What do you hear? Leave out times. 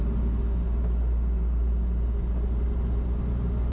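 The 1987 Toyota Land Cruiser BJ73's turbocharged 13B-T four-cylinder diesel engine runs steadily while driving.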